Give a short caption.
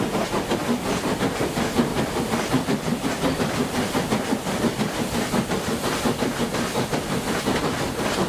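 A steam locomotive hauling a passenger train, heard from a carriage window: steady chuffing from the exhaust over the clatter of the coach wheels on the rails, with no change in pace.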